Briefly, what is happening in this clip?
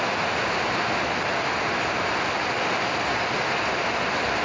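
A loud, steady rushing hiss that does not change, with no distinct strikes or tones in it.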